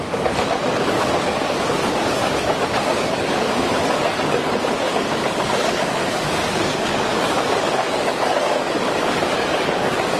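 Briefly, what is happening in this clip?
CN freight train's cars rolling past close by, a steady, unbroken noise of steel wheels running on the rails.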